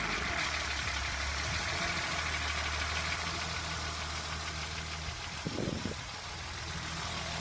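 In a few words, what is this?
car engine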